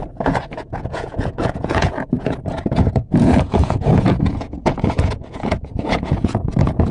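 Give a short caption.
Hands handling a cardboard box and a plastic toy helicopter with its packaging: irregular scraping, rustling and knocks of cardboard and plastic.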